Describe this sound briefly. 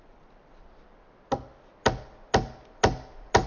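Hammering on a wooden beam: three blows.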